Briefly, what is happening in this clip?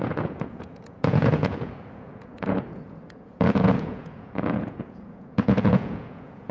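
Daytime aerial fireworks shells bursting in a rapid barrage.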